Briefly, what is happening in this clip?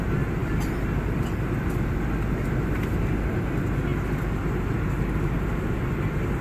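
Jet airliner cabin noise in level flight above the clouds: the engines and rushing air make an even, deep hum that never changes.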